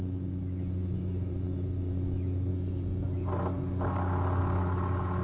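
Steady low mechanical hum. A brief hiss comes about three and a half seconds in, and a longer hiss starts about half a second later and cuts off sharply near the end.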